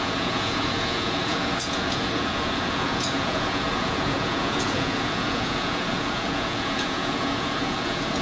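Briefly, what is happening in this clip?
Steady drone of a food stall's exhaust fan, with a few light clicks.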